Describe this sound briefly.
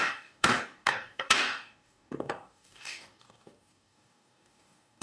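Doweled wooden boards knocked and clattered together by hand as a dowel joint is fitted and pulled apart.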